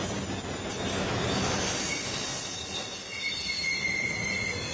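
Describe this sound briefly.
Double-stack intermodal well cars rolling past on steel rails, a steady rumbling rush of wheels and cars. High-pitched wheel squeal comes and goes over it, about three spells of it.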